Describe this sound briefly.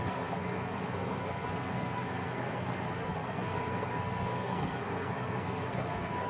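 Radio-controlled tug boat's drive motor running steadily, heard close up from on board as a constant machine hum with a high whine.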